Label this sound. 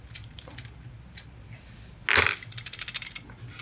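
screwdriver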